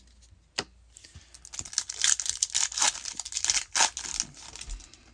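Silver foil wrapper of a Topps Chrome baseball card pack being torn open and crinkled by hand: a run of crackling rips lasting about three seconds. A single sharp tap comes about half a second in.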